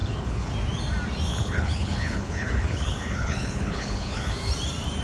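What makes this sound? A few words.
bird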